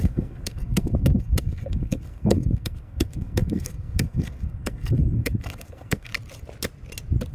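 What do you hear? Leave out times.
Shovel digging by hand in red clay soil, the steel blade scraping and chopping into the dirt with many irregular sharp ticks and scrapes.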